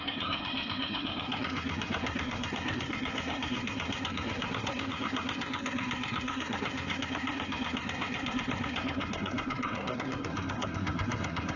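A boat's inboard engine running steadily at an even speed, with a rapid regular pulse.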